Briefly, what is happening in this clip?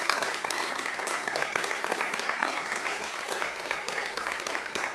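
Concert audience applauding, many hands clapping steadily.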